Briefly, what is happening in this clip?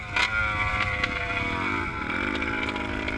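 Kawasaki KDX125 two-stroke single-cylinder engine heard from on board the bike, revving up and down repeatedly as it is ridden, its pitch climbing and falling, with several brief throttle cuts.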